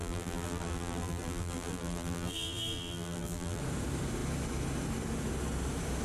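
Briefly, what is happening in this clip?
NYC Subway R62A 7 train pulling out of an elevated station, a steady running rumble of wheels on rail.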